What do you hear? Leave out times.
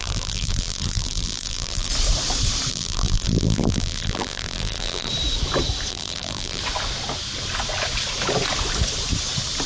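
Water lapping against a small boat's hull, with a few sharp knocks.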